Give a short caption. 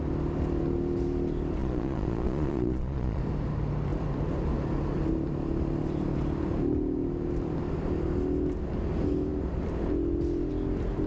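Motorcycle engine running at a steady cruise under a constant low rumble.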